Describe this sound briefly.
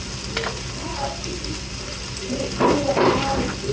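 Fried rice sizzling in a hot electric skillet, a steady hiss.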